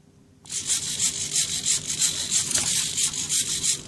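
Small hobby servos in a 3D-printed MobBob biped robot whirring and buzzing in a rapid, fluttering run as the robot carries out a repeated movement commanded over Bluetooth, starting just under a second in.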